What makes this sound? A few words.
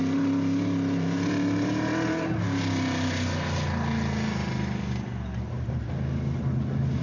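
race car engine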